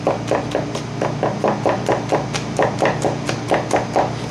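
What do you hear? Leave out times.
Chef's knife chopping garlic cloves on a wooden cutting board.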